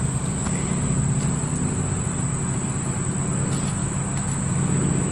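Insects trilling in one steady, high-pitched tone, with a few faint clicks.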